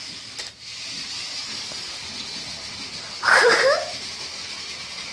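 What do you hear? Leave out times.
Märklin My World battery-powered toy train running along its plastic track, its small electric motor and gears whirring steadily.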